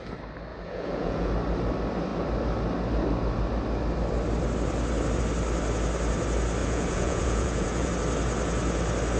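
Air-conditioner condensing unit running: a steady rush of air from the condenser fan over a low compressor hum. There are a few sharp clicks at the very start, and the air noise swells about a second in.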